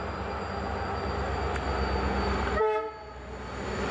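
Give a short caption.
Twin WDP4 diesel locomotives, with EMD 710 two-stroke engines, approaching and passing at the head of a passenger train.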